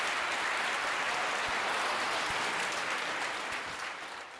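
Audience applauding, a steady clatter of many hands, fading away near the end.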